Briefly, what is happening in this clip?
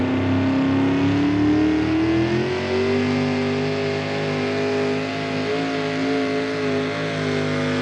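Small-block V8 pulling truck at full throttle under load.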